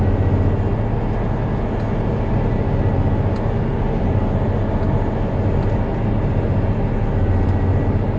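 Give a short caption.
Challenger MT975 articulated tractor's engine running steadily under heavy load while pulling a deep ripper through the ground, a constant deep drone.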